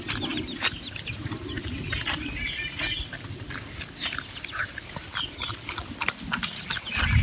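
Chickens feeding: soft low clucking with small high peeps and many sharp clicks of beaks pecking at the feed. A louder low sound starts near the end.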